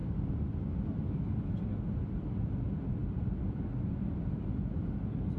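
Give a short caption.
Jet airliner cabin noise in flight: a loud, steady rush of engine and airflow noise, heavy in the low end.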